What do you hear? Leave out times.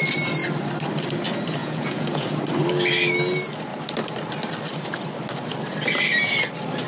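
A memory stick being pressed into a motherboard's memory slot: small plastic clicks.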